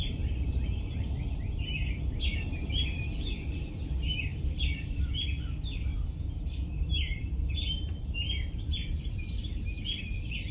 Soundscapes > Nature
Birds in the Morning-Nature Sounds
This soundscape captures a 5 minute field recording of Midwestern American birds in the Springtime morning.
Peaceful, Birds, Field-recording, Birdsong, MidwesternBirds, MorningBirds, Nature, Morning